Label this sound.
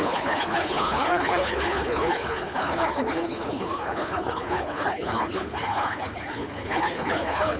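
crowd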